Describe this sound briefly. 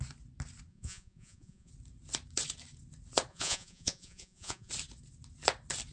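Deck of tarot cards shuffled by hand: irregular soft card clicks and slaps, a few louder than the rest, over a faint low room hum.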